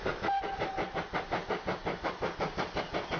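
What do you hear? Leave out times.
GWR 56xx class 0-6-2T steam tank locomotive No. 5619 working hard uphill with a passenger train. Its exhaust beats come quick and regular and get louder as it draws near.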